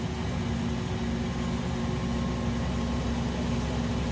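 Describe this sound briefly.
Scania K340EB coach's diesel engine running under way, heard from inside the passenger saloon with road noise.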